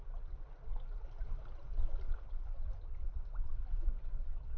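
River water running, with wind rumbling on the microphone.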